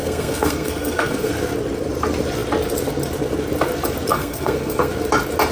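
Wooden spoon stirring chopped mushrooms, onion and garlic as they sauté in olive oil in a stainless steel pot, with scattered scrapes and knocks of the spoon against the pot that come more often in the second half. Under it a pot of water boils steadily on the next ring.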